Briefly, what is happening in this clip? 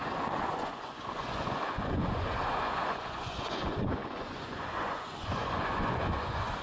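Wind buffeting the microphone of a camera moving downhill on skis, over the hiss of skis carving on snow, rising and falling in swells with the turns.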